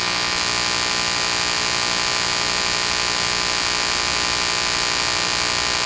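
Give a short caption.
Steady electrical hum with hiss and no other sound, the noise floor of a transfer of silent game film.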